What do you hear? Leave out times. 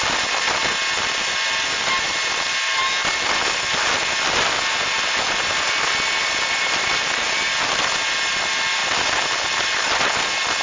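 Steady dense crackling hiss with many tiny clicks, the outdoor quayside ambience sped up in a time-lapse.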